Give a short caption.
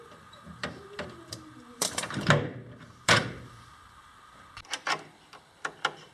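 Metal wrench working a bolt on a bearing housing fastened to a metal frame: irregular sharp metallic clicks and clinks, some in quick runs.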